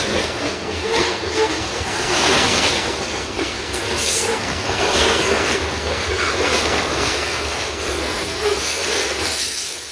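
Freight train of open-top cars rolling past close by: the steady clatter of steel wheels on the rails, with a thin high-pitched wheel squeal in the last few seconds.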